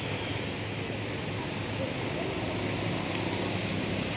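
Steady outdoor background noise: an even low rumble with a light hiss on top, with no distinct event.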